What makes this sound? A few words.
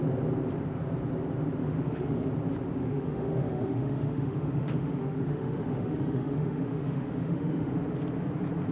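engine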